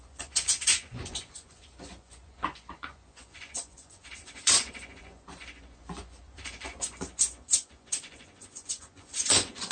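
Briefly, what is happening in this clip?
Wood cracking and snapping as a thin glued half-round strip is split and prised out of the groove of a wooden jig.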